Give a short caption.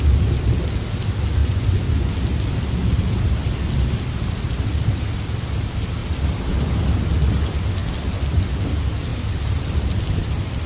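Steady rain hissing, with low rolling rumbles of thunder.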